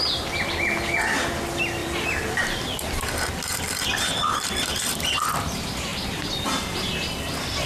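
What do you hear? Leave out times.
Small birds chirping, with many short falling calls, over scattered short clicks and knocks.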